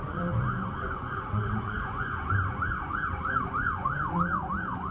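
Fire engine siren in a rapid yelp, its pitch sweeping up and down about three times a second, heard from inside a car.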